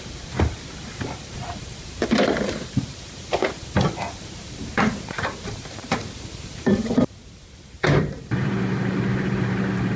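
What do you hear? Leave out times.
Scattered knocks and clicks of a plastic food container and a mini fridge being handled.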